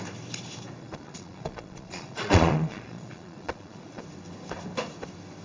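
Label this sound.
knocks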